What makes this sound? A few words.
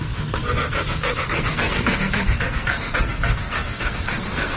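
dog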